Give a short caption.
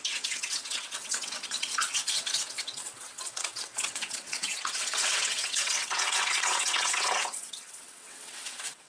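A hand wire brush scrubs a rusty steel billhook blade.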